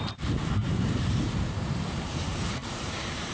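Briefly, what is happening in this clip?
Steady rushing hiss of a fire hose spraying water.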